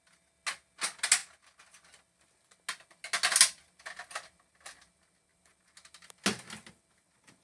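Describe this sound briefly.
A series of sharp clicks and clacks in irregular clusters, with short quiet gaps between them.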